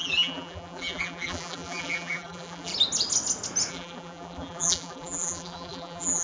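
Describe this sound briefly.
Common blackbird singing: a string of short phrases and chirps.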